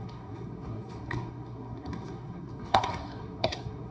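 Light clicks and taps of a measuring scoop and an ingredient container against a metal flour sifter and mixing bowls while dry ingredients are put into the sifter, with a few sharper taps from about three seconds in.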